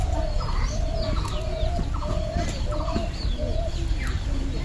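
Hens clucking softly: a steady run of short, evenly repeated clucks, about two or three a second.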